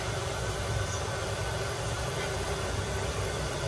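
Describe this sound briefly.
Cakwe (Chinese fried dough sticks) deep-frying in a wide wok of hot oil: a steady sizzle, with the low rush of the gas burner under the wok beneath it.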